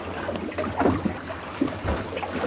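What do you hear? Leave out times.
Wind on the microphone and sea noise aboard a small fishing boat in a lumpy sea, with scattered short knocks and clatters.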